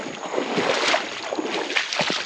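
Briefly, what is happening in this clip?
A few light clicks.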